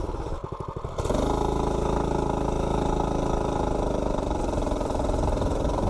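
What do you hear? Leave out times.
Mini bike's single-cylinder Predator 212-based four-stroke engine, governor removed, at a low idle for a moment.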